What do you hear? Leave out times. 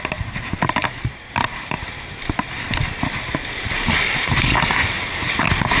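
Kayak paddle strokes splashing and knocking against a whitewater kayak, with sharp knocks in the first part.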